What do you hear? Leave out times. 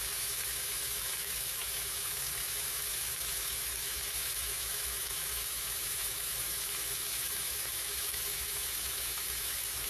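Catfish pieces frying in oil in a pot over ginger, onion and chili: a steady sizzling hiss.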